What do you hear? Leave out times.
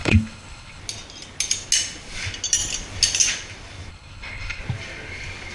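Caving gear knocking and scraping against rock as a caver moves through a tight cave passage.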